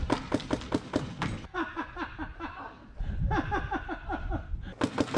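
Paintball gun fired in quick volleys of sharp shots, about four or five a second, with balls smacking on their target. Between the volleys comes a fast run of short, rhythmic cries from a person.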